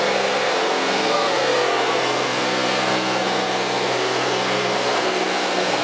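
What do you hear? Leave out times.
Oliver farm tractor's engine working hard under full load as it drags a weight-transfer pulling sled.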